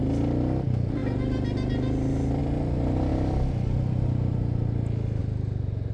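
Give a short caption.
Royal Enfield Meteor 350's single-cylinder engine running as the motorcycle pulls away and accelerates.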